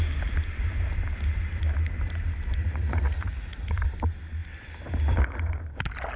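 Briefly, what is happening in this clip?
Windsurf board planing fast over choppy water: a steady rush of spray and hull slap under heavy wind buffeting on the microphone.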